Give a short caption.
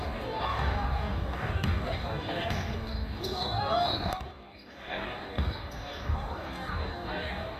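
A handball bouncing on the wooden floor of a large sports hall, amid players' shouts and calls.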